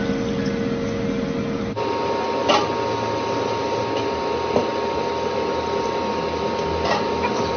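Steady hum of a kitchen appliance fan, whose pitch shifts abruptly about one and a half seconds in, over a wok of chicken and added water. A spatula clicks against the pan three times.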